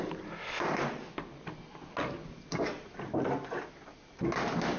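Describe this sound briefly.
Irregular clunks and knocks of things being picked up and put down on a steel-topped workbench, about a dozen in all.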